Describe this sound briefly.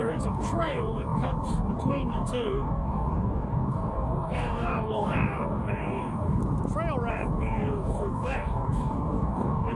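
Steady wind and road rush on a helmet-mounted camera as an e-bike rolls along a paved road. An indistinct voice-like sound comes and goes over it.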